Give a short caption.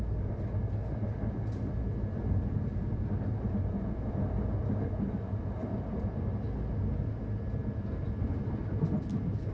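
Electric commuter train running along the line, a Matangi electric multiple unit.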